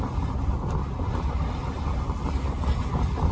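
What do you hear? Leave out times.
Steady in-cabin road noise of a car driving on a snow-covered street, mostly a low rumble of tyres and engine.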